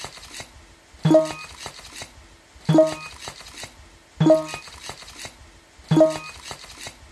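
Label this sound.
clink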